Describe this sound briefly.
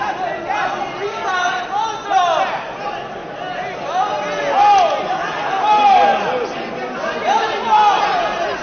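Several voices shouting at once in a large, echoing hall as spectators and coaches call out during a youth wrestling bout.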